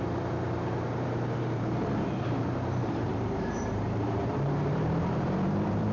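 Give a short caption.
A motor vehicle engine running loud and close.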